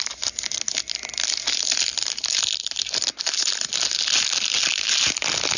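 A sports card pack's plastic wrapper crinkling and tearing as it is opened by hand, a dense run of crackles that cuts off suddenly.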